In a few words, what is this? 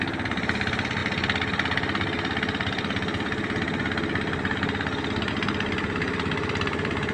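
engine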